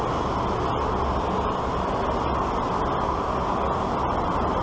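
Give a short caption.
Steady rush of wind over the microphone of a camera on a moving bicycle, mixed with the running noise of motor traffic in the lanes alongside.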